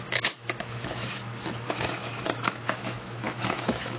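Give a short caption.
A cardboard retail box being opened and handled: irregular scraping and rustling of cardboard and paper, with sharp taps and clicks as the box and its inner tray are handled, over a steady low hum.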